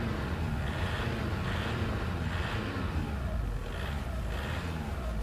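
Engine-like revving that rises and falls in a repeating rhythm about once a second over a steady low rumble, as a Hot Wheels RC monster truck spins its wheels while stuck and digging into sand.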